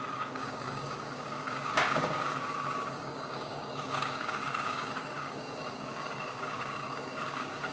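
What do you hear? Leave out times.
Handheld gas blowtorch burning with a steady hiss as its flame heats a silver spoon.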